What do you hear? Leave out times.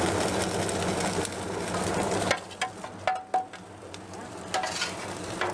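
Freshly lit coal and wood fire crackling in the open firebox of a steam tug's coal-fired boiler, drawn hard by the draft of the already hot boiler, over a steady low hum.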